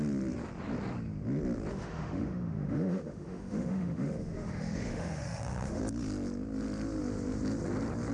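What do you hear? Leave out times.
Onboard sound of a four-stroke motocross bike engine being ridden hard, its revs swooping up and down again and again as the throttle is opened and rolled off through turns and over jumps.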